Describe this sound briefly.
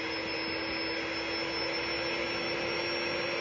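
Electric air pump running steadily as it inflates an air mattress.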